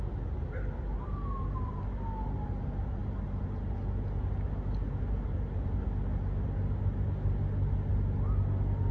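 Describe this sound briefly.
MD 520N NOTAR police helicopter flying over.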